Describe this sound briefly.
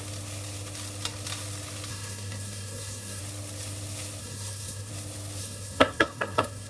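Fried rice sizzling in a frying pan while a wooden spatula stirs and scrapes through it, over a steady low hum.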